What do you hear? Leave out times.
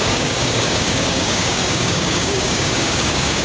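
Steady, loud rushing noise of heavy rain and floodwater.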